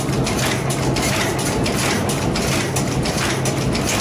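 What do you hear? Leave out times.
Semi-hollow rivet making machine running.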